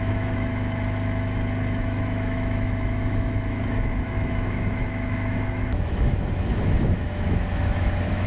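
A boat's outboard motor running steadily under way, with a low rumble and a steady engine note, starting a moment in. About five and a half seconds in there is a faint click and the sound turns rougher, with less of the steady note.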